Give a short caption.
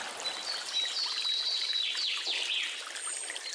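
Maggi noodles sizzling in a non-stick pan as they are stirred.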